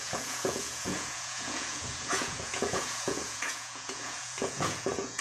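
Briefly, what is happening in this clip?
Chicken pieces sizzling in a hot wok with a splash of soy sauce.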